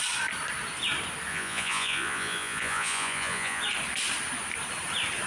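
A bird calling repeatedly in short falling notes, roughly one a second, over a few sharp scuffs of footsteps on a wet road. A thin, steady high tone runs underneath.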